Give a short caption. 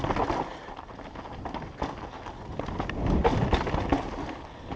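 A Scott Gambler downhill mountain bike ridden fast down a rough dirt trail, heard from a helmet-mounted camera: a continuous rush of tyre and wind noise that swells and eases with speed, broken by many sharp knocks and clatters as the bike hits roots and rocks.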